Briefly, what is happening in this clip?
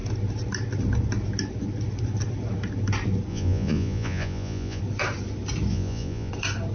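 A screwdriver clinking and scraping against the screws and metal joint of a plastic security-camera wall bracket, with scattered clicks and taps of hard plastic parts being handled.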